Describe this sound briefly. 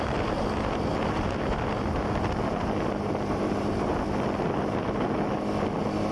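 Motorcycle engine running steadily while riding, its pitch drifting up and down with the throttle, with wind noise on the microphone.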